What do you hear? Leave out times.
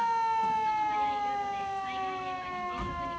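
A fire pump truck's siren winding down, one long tone whose pitch falls slowly and steadily as it fades.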